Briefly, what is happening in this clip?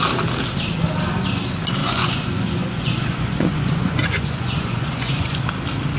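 A metal spoon clinks lightly a few times as salt is spooned from a small dish onto mashed potato, over a steady low hum.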